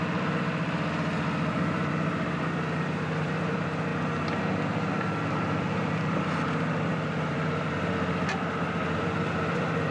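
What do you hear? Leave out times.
New Holland M 135 tractor's diesel engine running steadily under load while pulling a mounted plough through wet, muddy ground.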